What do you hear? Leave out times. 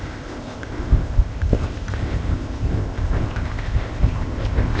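Wind buffeting the microphone of a mountain biker's camera while riding a trail, with the bike's tyres and frame knocking and rattling over bumps throughout.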